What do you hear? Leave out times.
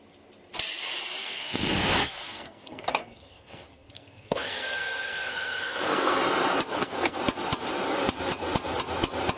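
Metalworking on steel rod and sheet in a string of short cuts.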